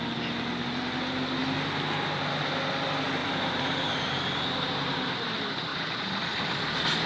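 Engine of a small dump truck loaded with dirt, running steadily with a low hum.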